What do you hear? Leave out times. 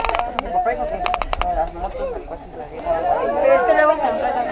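People talking nearby, several voices in conversation.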